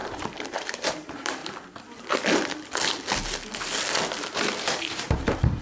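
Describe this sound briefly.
Plastic shrink wrap crinkling and crackling as it is torn and pulled off a cardboard trading-card box, with a few knocks from the box being handled.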